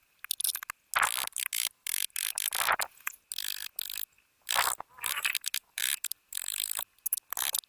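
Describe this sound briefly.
Hand chisel cutting and scraping into wood in short, irregular strokes, with a few louder cuts among them, as the outline of a carved design is pared out.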